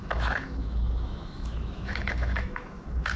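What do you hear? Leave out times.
A bird pecking at food on a feeder.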